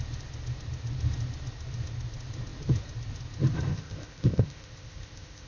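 A few faint rustles and scratches from a barn owl preening, clustered about three to four and a half seconds in, over a steady low hum and fine ticking.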